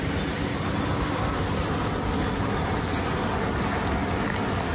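Steady, high-pitched chorus of insects such as crickets droning without a break, over a low, even rumble.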